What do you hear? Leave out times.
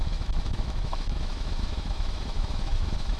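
Honda CB750's inline-four engine running at road speed, heard from the rider's helmet with heavy wind rumble.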